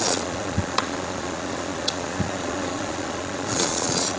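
Eating rice porridge off a metal spoon: a slurp at the start and another near the end, with a few light clicks in between, over a steady background hum.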